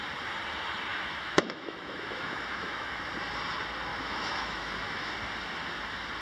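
Steady rushing outdoor background noise, with one sharp crack about one and a half seconds in and a fainter click just after it.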